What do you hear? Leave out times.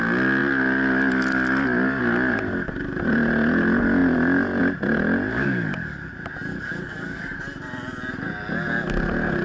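Suzuki RM-Z250 four-stroke dirt bike engine being ridden hard, its pitch rising and falling with the throttle.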